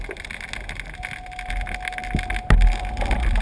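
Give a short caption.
Muffled underwater noise picked up through a camera's waterproof housing: water moving and gurgling against it with a low rumble and occasional sharp knocks.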